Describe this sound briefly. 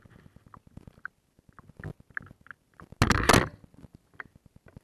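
Muffled handling noise from a camera sealed in a ziplock bag: plastic crinkling, crackles and light knocks as it is moved about and set down in a dishwasher tub. The sound comes in irregular spells.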